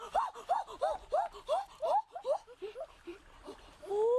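A child's high voice hooting in a quick run of short calls, three or four a second, each rising and falling in pitch, that fades out. About four seconds in, it lets out one long loud 'oooh' that climbs in pitch.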